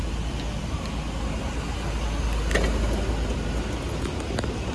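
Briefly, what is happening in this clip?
Steady low rumble of a bicycle being ridden on wet pavement.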